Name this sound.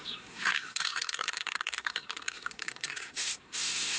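spray can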